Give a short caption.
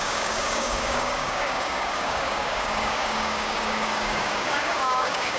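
Street traffic: cars and taxis driving past with low engine rumbles that come and go, over a steady background hum, and passers-by talking.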